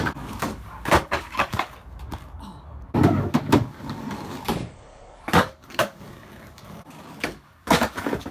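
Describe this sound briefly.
Skateboard on concrete: wheels rolling, with the tail popping and the deck and wheels slapping down again and again as flip tricks are tried.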